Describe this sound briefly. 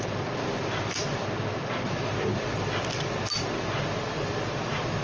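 Leupold Mark 4 AR-15 flat-top mounting bracket being handled.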